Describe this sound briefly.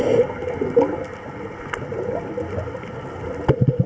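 Underwater sound of a scuba diver breathing through a regulator.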